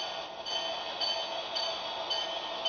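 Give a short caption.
HO-scale model trains running on the layout track.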